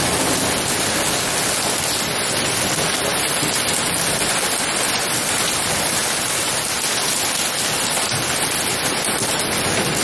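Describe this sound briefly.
Heavy rainstorm with small hail mixed in, a steady hiss of downpour.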